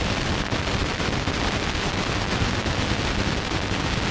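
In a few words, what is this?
film hiss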